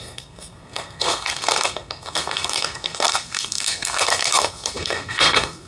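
Small clear plastic bag crinkling in the hands as pearls are picked out of it: a run of irregular crackles starting about a second in.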